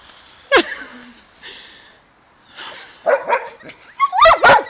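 Dog barking: one sharp bark about a second in, a few quicker, quieter barks past the middle, then two loud barks close together near the end.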